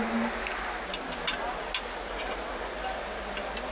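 Mussel shells clicking against each other as they are handled and eaten: a quick run of light clicks through the first two seconds, the sharpest about two seconds in, then a few fainter ones near the end, over steady background noise.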